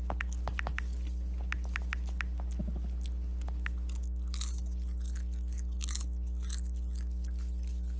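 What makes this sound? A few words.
hum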